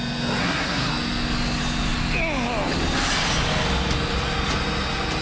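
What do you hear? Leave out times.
A crowd shouting and cheering around a fistfight.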